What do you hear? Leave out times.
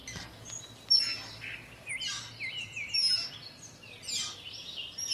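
Wild birds chirping and singing, many short calls and trills overlapping.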